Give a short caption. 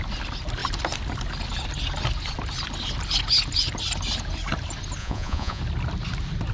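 Water splashing and trickling beside a kayak, over a steady low rumble.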